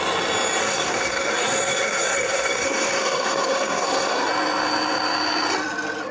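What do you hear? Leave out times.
Full Boar benchtop band saw cutting through a wooden board at a 45° mitre, the blade working through the wood with a dense, whining cutting noise.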